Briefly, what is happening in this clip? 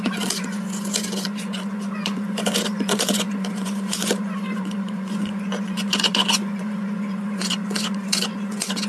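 Chef's knife slicing onion, tomato and garlic on a plastic cutting board.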